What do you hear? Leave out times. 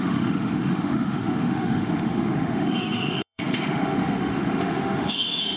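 A large iron kadai of mirchi bajji fritters deep-frying in oil, a steady sizzle over a low rumble.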